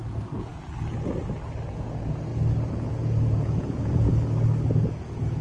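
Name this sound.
boat engine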